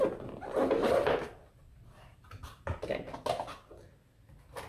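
Cardboard gift box lid being pulled open: a scraping rustle of cardboard for about a second and a half, then quieter rustling and light taps as the open box is handled.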